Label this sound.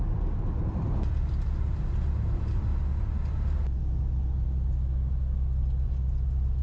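van engine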